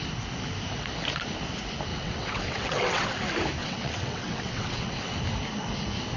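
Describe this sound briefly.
Frogs calling at night by a lake.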